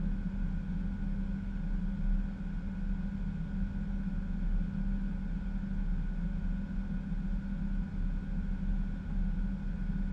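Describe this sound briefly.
Airbus A320 flight-deck noise in the climb: a steady drone of engines and airflow, with a low hum and a faint steady higher tone.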